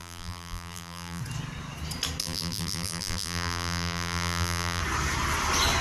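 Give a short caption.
Caged konin (sunbird) giving a few faint, thin, high chirps.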